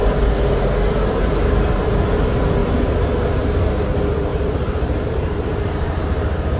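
Suzuki Burgman Street 125 EX scooter's single-cylinder four-stroke engine running steadily at low revs as the scooter creeps along at walking pace.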